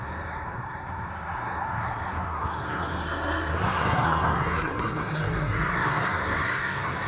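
A road vehicle passing, its noise with a gliding pitch swelling to a peak about four to six seconds in and then easing off.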